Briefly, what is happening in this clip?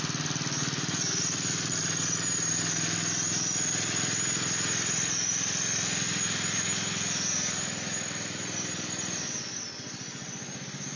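Old Briggs & Stratton four-stroke riding-mower engine running on propane fed through a grill regulator, driving along under its own power.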